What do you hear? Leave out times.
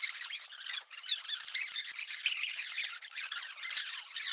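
Fast-forwarded room audio: classroom voices and bustle sped up into a dense, high, squeaky chatter with no low end.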